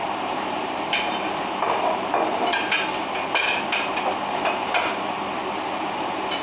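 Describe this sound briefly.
Plates and a serving utensil clinking as food is put onto plates.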